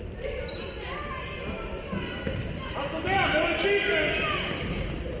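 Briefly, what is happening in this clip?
Basketball game in a gymnasium: a ball bouncing on the hardwood floor, with spectators and players calling out, echoing in the large hall.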